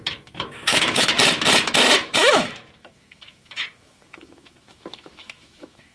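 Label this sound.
impact wrench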